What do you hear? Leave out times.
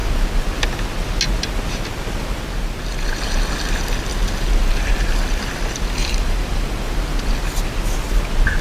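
Water lapping and washing against the hull of a small boat moving across a river, with steady low wind rumble on the microphone and a few scattered clicks and knocks.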